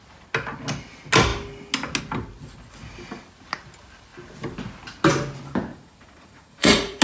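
Harbor Freight torque wrench tightening a 3/4-inch grade 8 nut and bolt to 150 ft-lb: sharp metallic clicks with a brief ring. There are a few quieter clicks through the middle, then two loud ones about half a second apart near the end, the wrench signalling that its set torque has been reached.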